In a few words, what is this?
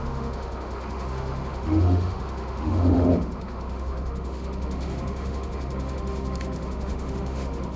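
tractor engine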